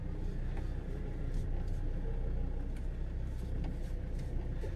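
Land Rover Defender TD5's five-cylinder turbodiesel idling steadily, heard from inside the cab, while the steering wheel is turned to work the newly fitted power steering pump.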